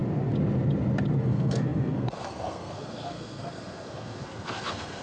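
Large diesel bus engine running close by in slow traffic, a low steady rumble. About two seconds in it cuts off suddenly to a quieter street background.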